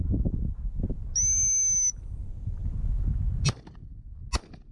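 A single short blast on a gundog whistle, then two shotgun shots a little under a second apart. Wind rumbles on the microphone until the shots.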